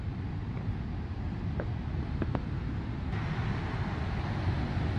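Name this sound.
waterfall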